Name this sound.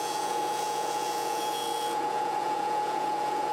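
disc sander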